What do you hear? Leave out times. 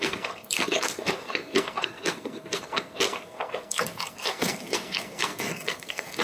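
Close-miked eating: irregular wet chewing and crunching.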